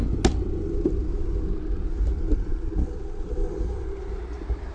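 Low wind buffeting and road rumble on a handlebar-mounted GoPro as a road bike rides off, with two sharp clicks within the first half second.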